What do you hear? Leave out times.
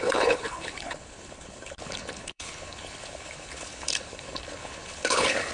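Thick spice-fried mutton curry sizzling in a hot metal pot while a metal ladle stirs it, scraping and knocking against the pot.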